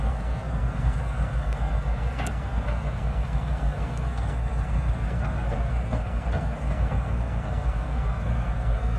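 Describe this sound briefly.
Diesel engines of hydraulic excavators running steadily under digging load, a constant low rumble.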